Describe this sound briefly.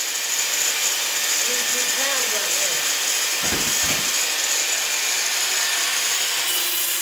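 Angle grinder with a four-inch cutoff wheel cutting through the steel of a car door frame.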